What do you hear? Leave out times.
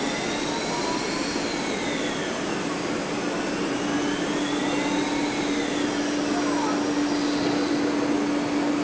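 Lathe turning a metal shaft.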